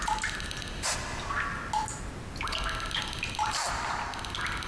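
Water dripping into a bathtub: single drops plinking about every one and a half seconds, with a few sharper, louder drops among them.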